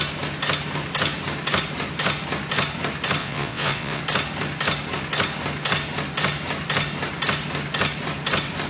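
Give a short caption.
Favorit 140 horizontal powder filling and packaging machine running.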